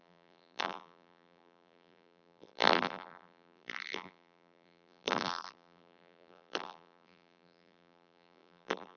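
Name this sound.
squash ball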